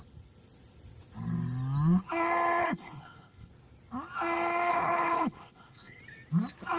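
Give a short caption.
Holstein cattle bellowing and mooing.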